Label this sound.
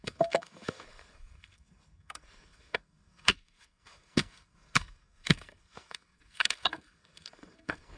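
firewood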